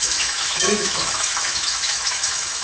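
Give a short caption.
Food sizzling in a frying pan on a gas stove: a steady frying hiss.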